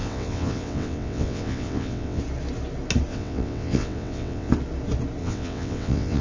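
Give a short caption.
Wooden spatula stirring rice through tomato sauce in a non-stick frying pan: continuous irregular scraping with light knocks against the pan.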